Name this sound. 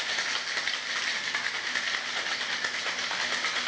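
cocktail shaker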